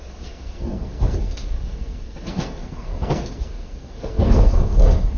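Running noise inside a JR 115-series electric train car as it pulls away: a low rumble with irregular clunks and knocks, loudest about four and a half to five seconds in.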